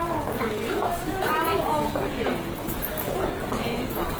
Covered Markets, Oxford, UK - market walk, ambience
short walk in the Covered Markets, near closing time
(Sony D50, OKM2)
15 March 2014, 16:30